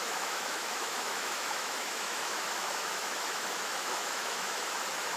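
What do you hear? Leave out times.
Steady rush of water from a nearby waterfall and stream.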